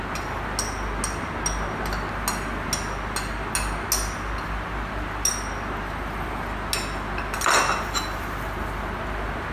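Metal utensil clinking against a ceramic bowl while beating egg and cornstarch together to work out the lumps: irregular light taps a few times a second, with one louder clink about seven and a half seconds in.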